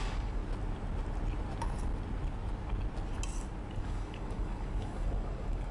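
Steady low road-traffic rumble with a few short, light clinks.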